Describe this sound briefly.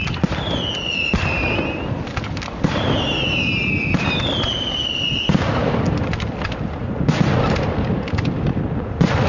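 Aerial fireworks display: shells bursting in rapid, overlapping succession.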